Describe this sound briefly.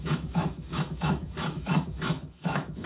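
Hand sanding walnut with sandpaper wrapped round a dowel: short bursts of scratchy strokes, later a steady run of quick, even back-and-forth strokes.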